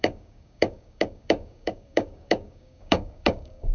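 Hammer tapping on a badly corroded car battery terminal clamp to knock it loose from its post: about ten sharp metallic strikes, roughly three a second.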